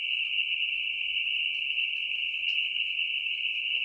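A steady high-pitched hissing whine held at one level, with no change in pitch or loudness.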